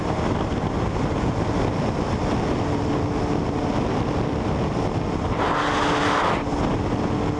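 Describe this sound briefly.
Honda CBR900RR FireBlade's inline-four engine running at road speed, mostly buried under heavy wind rush on the microphone.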